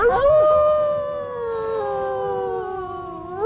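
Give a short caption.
A dog howling.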